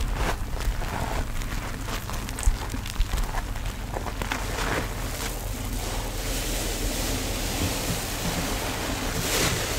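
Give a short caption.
Bubble-bath foam handled right at the microphone, a faint crackling rustle, with soft whispering in between.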